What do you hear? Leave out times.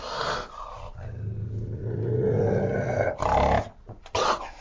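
Fishing cat growling.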